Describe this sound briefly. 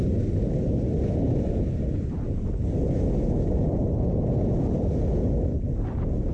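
Wind buffeting a GoPro Hero5 Black's microphone as a skier runs downhill.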